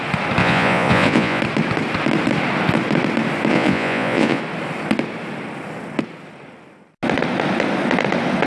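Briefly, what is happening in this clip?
Fireworks display: rapid, dense popping and crackling of aerial bursts over a continuous noisy background.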